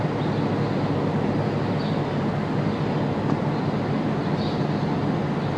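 Steady city street ambience, an even hum of distant traffic, with a few faint, short high chirps from small birds.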